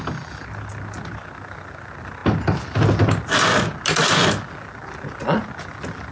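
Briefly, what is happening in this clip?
Chainsaw bar nuts being tightened with a hand wrench.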